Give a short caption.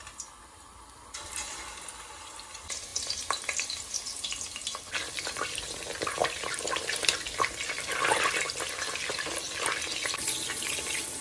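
Keema-stuffed bitter gourds sizzling and crackling as they fry in hot oil in a stainless steel pot, turned with a metal spoon.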